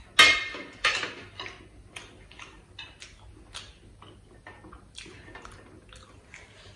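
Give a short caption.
Close-miked clicks, clinks and wet squishing of fingers working soft food in stainless-steel bowls on a steel thali.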